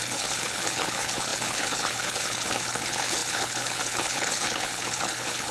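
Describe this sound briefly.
Candy syrup of sugar, corn syrup and water boiling hard in a stainless steel saucepan, a steady dense crackling bubble. It is at about 250°F, still short of the hard-ball stage. A steady low hum runs underneath.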